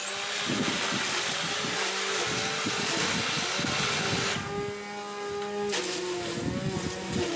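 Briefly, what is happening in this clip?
Corded electric garden trimmer running in spells, its high motor whine rising each time it is switched on and dropping away when it is let off, several times over.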